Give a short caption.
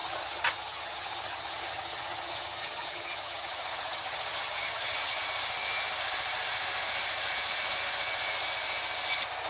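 Sawmill band saw running and ripping a timber board, a steady high-pitched hiss of the blade in the wood over the hum of the machine.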